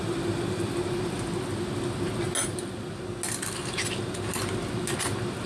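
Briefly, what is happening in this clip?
Scattered sharp metallic clinks against a stainless steel soup pot, over a steady low hum.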